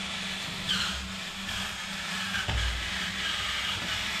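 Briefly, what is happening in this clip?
Small DC gear motors of a model vehicle running with a steady hum and hiss.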